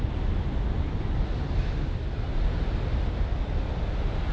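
Ocean surf breaking and washing on the shore, with wind buffeting the microphone in a steady low rumble.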